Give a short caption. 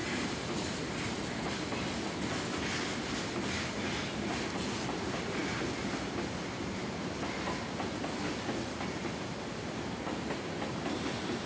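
Freight train of LPG tank cars rolling steadily past, steel wheels running on the rails.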